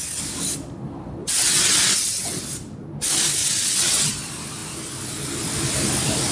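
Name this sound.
spray gun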